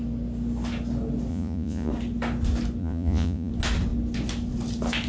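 A string of short knocks and soft thumps as a person gets up from a metal folding chair and walks barefoot over a hardwood floor to the camera, with the loudest knock, handling of the camera, about four seconds in. A steady low hum runs underneath.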